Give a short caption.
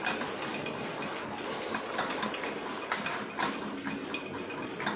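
Model trains running on the layout's track.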